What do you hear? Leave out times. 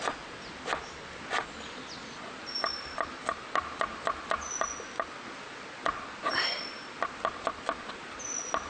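Knife chopping tomatoes and garlic on a wooden cutting board.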